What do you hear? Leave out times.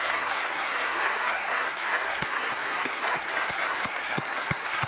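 A large audience giving a sustained standing ovation.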